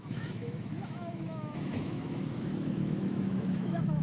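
Motor scooters running at low speed close by, a steady engine hum, with people's voices faintly in the background.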